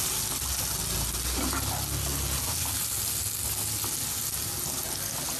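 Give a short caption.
Chopped onions with ginger and garlic sizzling steadily in hot oil in a kadhai, stirred with a wooden spatula, with a few scrapes and knocks of the spatula against the pan.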